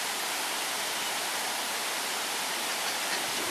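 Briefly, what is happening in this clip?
Waterfall cascading over tiered rock ledges into a pool: a steady, even rush of falling water.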